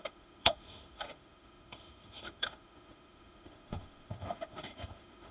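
Kitchen knife knocking and clicking against a cutting board while slicing raw chicken, in irregular sharp taps, the loudest about half a second in and a quick run of softer ones around three and a half to four and a half seconds in.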